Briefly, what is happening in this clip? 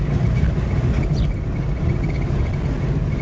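Peugeot 106 driving, heard from inside the cabin: a steady low rumble of engine and road noise that stays even throughout.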